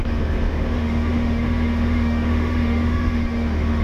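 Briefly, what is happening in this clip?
Road noise and engine hum heard from inside a vehicle driving on the highway.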